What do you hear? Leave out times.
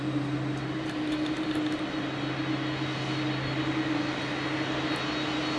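Twin turbofan engines of a Boeing 767 freighter running at taxi idle: a steady jet rumble with a high whine.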